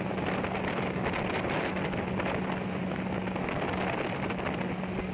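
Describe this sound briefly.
Gyrocopter in flight: its engine and propeller running at a steady, unchanging drone, mixed with air rushing past the open cockpit.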